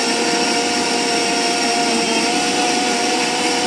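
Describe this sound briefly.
Indian mixer grinder (mixie) running, grinding a wet coconut-onion-spice masala to a paste.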